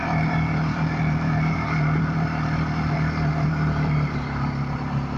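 TGB quad (ATV) engine running at a steady pace while riding along a dirt track, under a hiss of wind and tyre noise.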